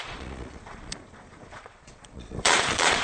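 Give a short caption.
A 9mm Smith & Wesson M&P Pro pistol fired in quick double-taps: about twelve shots in six pairs.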